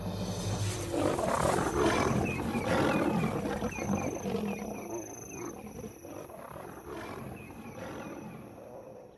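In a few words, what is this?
lion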